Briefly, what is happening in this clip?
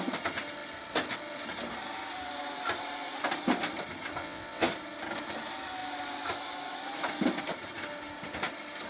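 Electric-driven firewood processor running, with a steady machine drone and frequent knocks and clatter of logs on the chain deck and conveyor.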